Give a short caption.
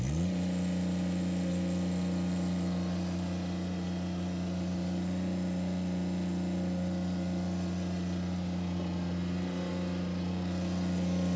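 Ditch Witch SK600 mini skid steer's diesel engine idling steadily.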